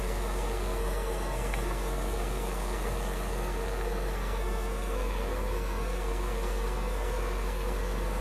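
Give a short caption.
Steady mechanical hum of a small motor or fan: a constant mid-pitched tone over a low drone and hiss, unchanging throughout.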